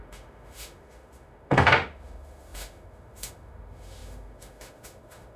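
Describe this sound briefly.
Handling noises at a table.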